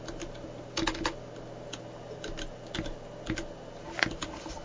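Typing on a computer keyboard: irregular, separate keystrokes, some harder than others, over a low steady hum.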